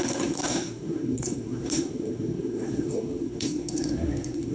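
Small magnet balls clicking together as a strand is snapped onto a ring of balls: scattered light clicks, with two sharper ones about two seconds and three and a half seconds in, over a faint steady hum.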